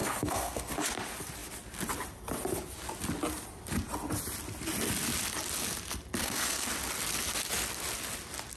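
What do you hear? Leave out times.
Cardboard shipping box being opened by hand: packing tape being cut and torn, flaps pulled open, and paper and an insulated liner rustling and crinkling. There are scattered sharp clicks and knocks, and a longer stretch of rustling later on.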